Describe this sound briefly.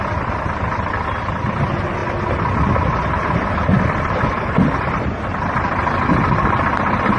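Dump truck's engine running steadily.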